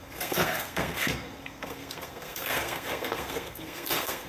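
Cardboard 3D-puzzle sheets being handled and pre-punched pieces pressed out of them: a few sharp clicks and snaps, the loudest about four seconds in, with light rustling of the sheets between.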